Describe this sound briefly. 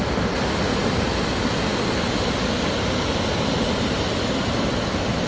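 A waterfall and the rocky rapids below it rushing with a steady, unbroken roar of water.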